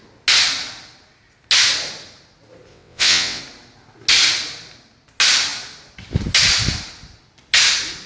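Bamboo kendo shinai striking armour: sharp cracks about once a second, each echoing briefly. A shout follows the last strike near the end.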